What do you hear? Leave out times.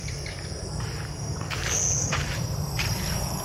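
Night insects chirping in a steady, high-pitched chorus over a low rumble, with a few faint clicks.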